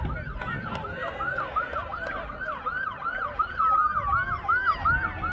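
Emergency vehicle siren in a fast yelp, rising and falling about three to four times a second. About three seconds in, a second siren's slower wail glides in under it.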